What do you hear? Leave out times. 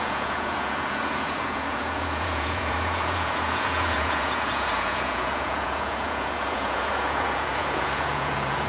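Distant road traffic: a steady hiss of tyres and engines.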